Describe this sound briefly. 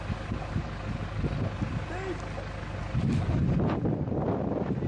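Wind rumbling on the microphone.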